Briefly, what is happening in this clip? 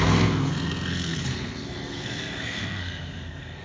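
Ford F-250 Powerstroke diesel pickup accelerating hard.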